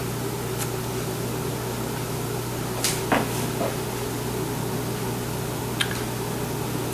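Steady low hum of a running household appliance or air handler in a small room, with a few faint light clicks, the sharpest about three seconds in.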